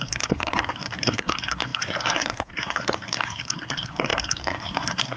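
Irregular sharp clicks and taps, bunched a few to the second at times, over a low steady rumble.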